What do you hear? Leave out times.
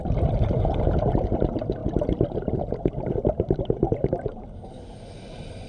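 Scuba diver breathing through a regulator underwater.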